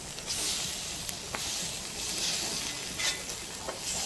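Goat brain pieces sizzling as they fry in oil, a steady hiss with a few scattered crackles.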